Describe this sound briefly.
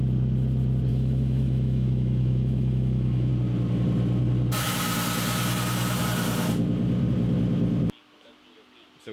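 Nissan 350Z's 3.5-litre V6 just after starting.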